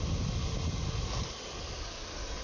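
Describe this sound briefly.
Corded electric drill running while its bit bores a hole through a Tech Deck fingerboard.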